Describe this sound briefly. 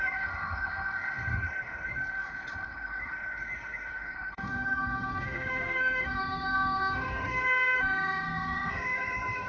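Dutch ambulance two-tone sirens alternating between a high and a low note, more than one pattern sounding over the other.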